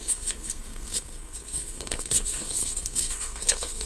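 Soft paper rustling and scratchy handling noises as glued paper is folded and pressed down over the rim of a small round box lid: a scatter of light crinkles and taps.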